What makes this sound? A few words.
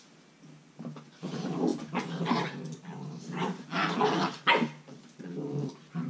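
puppy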